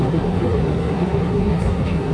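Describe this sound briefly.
Cabin noise inside an Airbus A321 taxiing: a steady low rumble with a constant hum from the jet engines at taxi power.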